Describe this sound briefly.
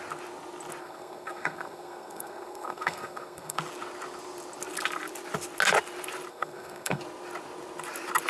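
Hand tools on a small wire terminal.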